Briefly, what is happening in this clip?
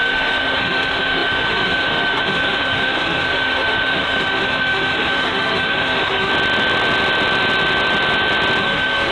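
Electric motor and propeller of a Dynam Hawk Sky RC plane running at steady cruise throttle, heard through the analog FPV video link: a steady high whine over constant hiss.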